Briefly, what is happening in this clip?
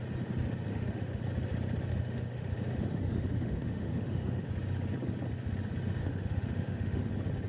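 BMW R80RT boxer-twin motorcycle engine running steadily while under way, a constant low drone with road noise over it.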